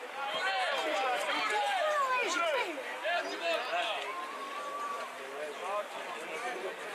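Voices calling out and talking over one another, with one call held for about half a second around four and a half seconds in.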